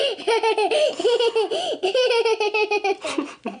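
A young girl laughing hard: a long, high-pitched run of quick ha-ha-ha pulses, about four or five a second, that stops a little after three seconds in.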